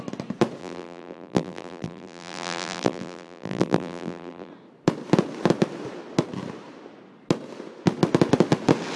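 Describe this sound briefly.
Fireworks display.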